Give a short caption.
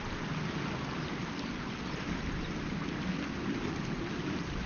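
Shallow river water running over stones, a steady, even rush of flowing water.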